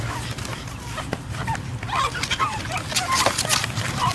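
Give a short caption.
Pug puppies yipping and whimpering in short, high squeaks.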